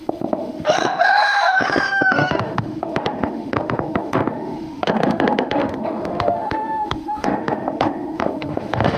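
A red fox crunching and gnawing on a bone or food, giving many sharp irregular clicks. About a second in, an animal's long call with several pitches, like a crow, lasts about a second and a half.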